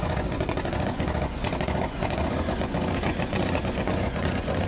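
Orange County Chopper's motorcycle engine running loud and steady, just after a faulty throttle position sensor that had been causing a high idle was fixed.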